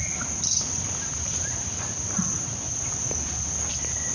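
Steady, high-pitched drone of insects such as crickets or cicadas, with a brief high chirp less than a second in.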